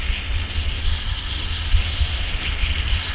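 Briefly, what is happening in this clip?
Wind buffeting the camera's microphone with a low rumble, over the hiss of skis sliding and carving on snow, which swells and fades as the skier turns.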